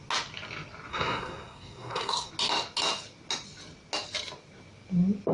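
A metal spoon and bowls clinking and scraping against a nonstick pan as boiled kidney beans and lentils are tipped in and scraped out. There is a quick run of sharp clinks about one and a half to two and a half seconds in.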